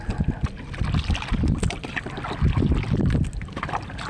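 Wind buffeting the microphone in irregular gusts, with a few light knocks from handling the line and catch.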